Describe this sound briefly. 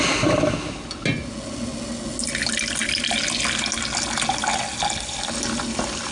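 Drip coffee maker brewing, with soft liquid sounds.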